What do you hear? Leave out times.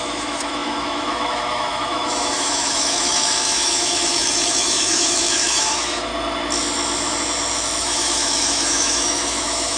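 Wood-turning lathe running while a hand-held turning tool cuts a spinning wooden bobbin: a steady scraping, rasping hiss over the motor's hum.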